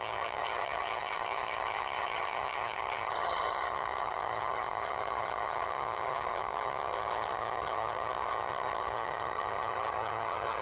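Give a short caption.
Model SDIV diesel locomotive's engine sound playing steadily from its onboard speaker as it pulls away, thin and with little bass.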